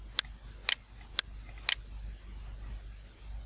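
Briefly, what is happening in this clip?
Computer keyboard and mouse clicks during data entry: scattered single sharp clicks at irregular spacing.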